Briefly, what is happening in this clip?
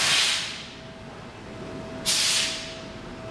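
Workshop background noise: a steady hum under a thin, high, steady tone that keeps cutting in and out.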